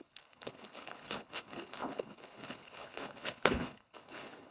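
A plastic parcel mailing bag crinkling and rustling as it is pulled and torn open by hand. A single sharp, loud crackle comes about two-thirds of the way through.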